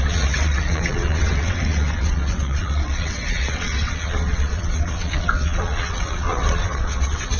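A steady low rumble, with faint sloshing and rubbing of soapy water as hands wash a wet baby macaque in a sink.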